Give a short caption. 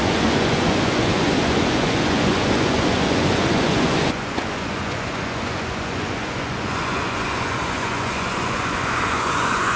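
Steady rushing of river rapids.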